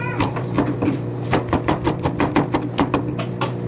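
Kitchen knife slicing shallots on a plastic cutting board: quick, irregular knife strokes knocking on the board, about four a second.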